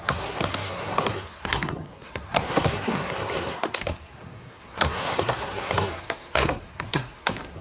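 Skateboard wheels rolling on a plywood mini ramp in three runs of a second or two each. Sharp clacks of the board hitting the ramp and its metal coping come between the runs, the loudest near the end.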